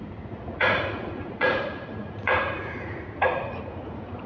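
Regular ringing metallic strikes, four in a row a little under a second apart, each ringing out briefly before the next.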